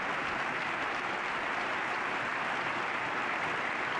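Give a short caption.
Steady, sustained applause from a large crowd of many people clapping together.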